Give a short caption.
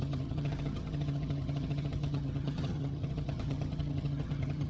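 Trials motorcycle engine running at low revs as the bike is worked slowly up a rocky climb, with two sharp throttle blips.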